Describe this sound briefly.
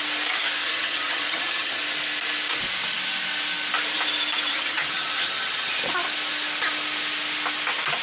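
Scattered light taps and clicks of wooden chair parts being set down and handled on a workbench, with a rag rubbing over the wood, over a faint hum.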